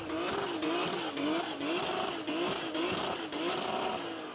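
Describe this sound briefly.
V8 muscle car engine, starting with a deep low rumble that fades.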